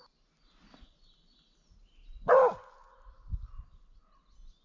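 A dog barking in alert at something unseen: the end of one bark at the very start, then a single loud bark about two and a half seconds in.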